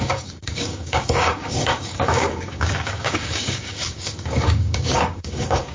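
Patterned cardstock being folded and creased by hand along its scored lines: paper rubbing and rustling, with a series of short sharp crackles as the folds are pressed down.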